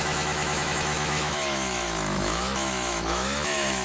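Yamaha FZ-X's 149 cc single-cylinder engine running through an Akrapovic slip-on silencer with its dB killer removed. It idles briefly, then from about one and a half seconds in is blipped with the throttle several times in quick succession.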